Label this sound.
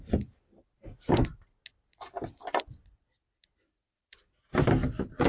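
plastic tank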